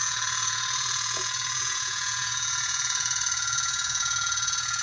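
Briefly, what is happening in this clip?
Tin pop-pop steam toy boat running on a camphor flame.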